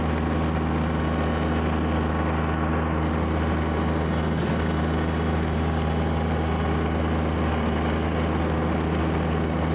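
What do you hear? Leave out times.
Kubota BX2680 tractor's three-cylinder diesel engine running the rear-mounted snowblower.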